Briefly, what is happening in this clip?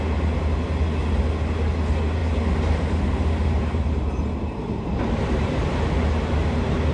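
Passenger train carriage interior noise while running: a steady low rumble with a faint high whine.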